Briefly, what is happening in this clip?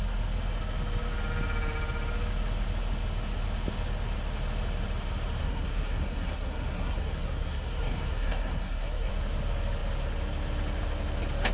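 Off-road vehicle's engine idling steadily, close to the body.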